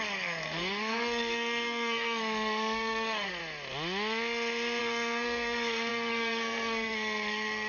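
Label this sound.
chainsaw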